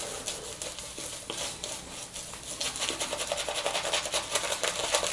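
Omega mini boar shaving brush working lather over a face in quick strokes: a soft, rapid, scrubbing rustle that grows louder past the middle.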